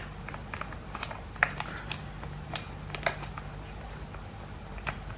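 Plastic mayonnaise sachet crinkling as it is squeezed by hand, a scatter of irregular sharp crackles over a low steady hum.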